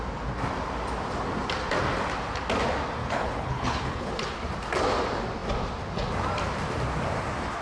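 Skateboards rolling on smooth concrete, with a few sharp board clacks and landings, the strongest about one and a half, two and a half and four and a half seconds in, over a steady background rumble.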